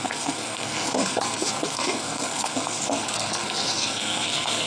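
Two dogs, a cocker spaniel and a cocker–lab mix, gnawing and crunching kernels off a cooked corn cob, with irregular wet crunches and smacks. The loudest crunches come at the start and again about a second in.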